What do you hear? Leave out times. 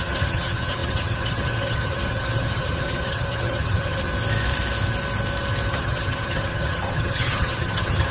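Marinated chicken pieces dropped into hot sunflower oil in a pan.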